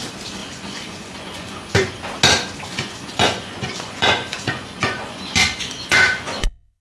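Heavy cleaver chopping into a large fish on a wooden block. About eight sharp chops start about one and a half seconds in, roughly two a second, some with a brief metallic ring. Near the end the background cuts out and a few very loud sharp cracks follow.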